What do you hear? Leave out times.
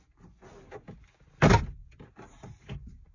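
Renault Kwid's plastic centre-console trim panel being pried off by hand.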